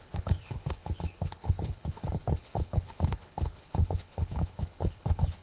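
Rhythmic clopping of hard footfalls, about four a second, on a hard surface. A faint steady high tone and a few short chirps sit behind them.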